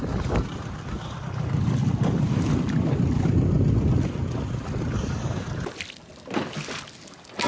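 Wind rumbling on the microphone over an inflatable dinghy on open water, dropping away sharply about five and a half seconds in; two or three short knocks follow near the end.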